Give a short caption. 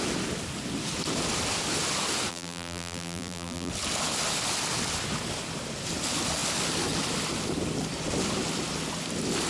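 A faint steady hiss.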